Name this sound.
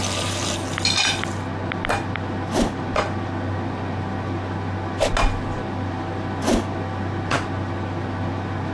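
frying pan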